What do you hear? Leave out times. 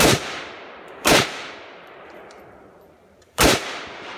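Rifle shots fired singly at irregular intervals, with five loud reports each trailing off in an echo.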